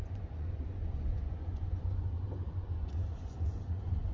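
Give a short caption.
Vehicle driving down a mountain road, heard from inside.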